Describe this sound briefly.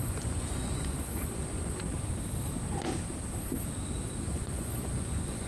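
Wood fire under a grill crackling.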